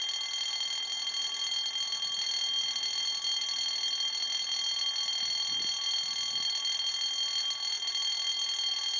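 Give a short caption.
Fire alarm bell ringing continuously and loudly with a steady, unbroken metallic tone, signalling a fire alarm activation. The bell is the one the uploader takes for a Potter PBA-1206.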